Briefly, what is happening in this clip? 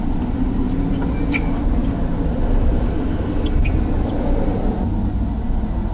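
Steady low rumble heard from inside a car's cabin, with a few faint, sharp clicks of tennis balls being struck in a singles rally on the court beyond.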